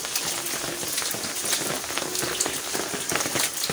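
Heavy rain pattering on an umbrella held close overhead: a steady hiss dotted with many sharp drop ticks.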